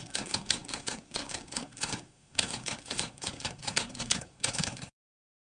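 Typewriter keys being struck in a quick, uneven run of clacks, with a brief pause about halfway through, stopping suddenly about four and a half seconds in.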